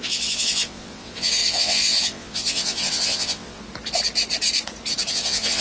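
Black chalk pastel pencil shading on watercolour card: faint scratchy strokes in about six short bursts of a second or less, with brief pauses between them.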